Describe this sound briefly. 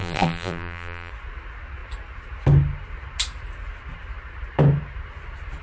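A sealed cardboard trading-card box handled and set down on a table: five sharp knocks.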